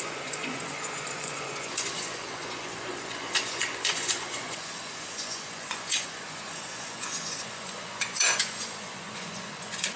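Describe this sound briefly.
Light clicks and clinks of dishes, a metal wire basket and food skewers being handled on a kitchen counter.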